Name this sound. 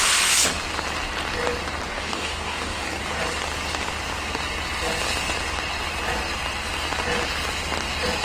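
steam locomotive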